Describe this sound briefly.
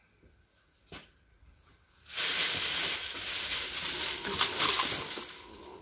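A single click.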